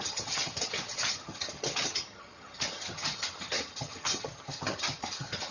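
A cat's paws and claws scrabbling, tapping and skidding on a laminate wood floor as it darts and pounces: rapid irregular clicks and taps, with a short lull a little before the middle.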